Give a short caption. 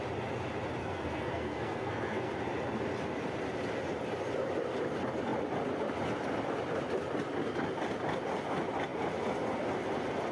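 A long freight train of hooded wagons rolling past close by: a steady rumble with rapid clickety-clack of wheels over the rail joints.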